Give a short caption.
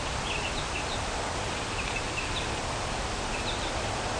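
Birds chipping and calling faintly in short, scattered notes over a low steady background hum.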